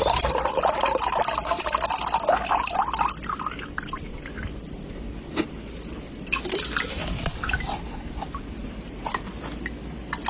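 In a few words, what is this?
water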